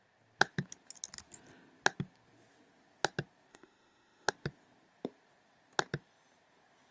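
Computer mouse button clicked five times, each a quick pair of clicks about a second and a half apart, with a few lighter clicks just after the first pair.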